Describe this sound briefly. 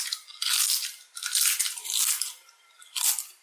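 Close-up crunching of a crisp cassava chip.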